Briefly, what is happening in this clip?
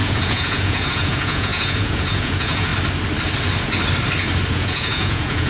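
Inside the upper deck of a Wright Eclipse Gemini 3 double-decker bus on the move: steady engine and road noise with frequent rattles from the body and fittings.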